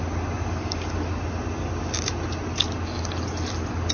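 Steady low background rumble, with a few faint small clicks and a faint thin high tone near the end.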